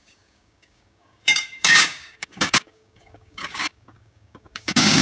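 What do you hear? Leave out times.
Scattered hammer blows and metal clinks on aluminium extrusion and a steel tray as a stubborn rivet is knocked out.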